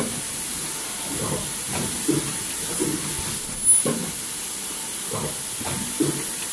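N95 folding-mask production line running: repeated clunks from the machine's cycle every half second or so over a steady hiss, with a thin high-pitched whine that cuts in just after the start, stops partway through and comes back near the end.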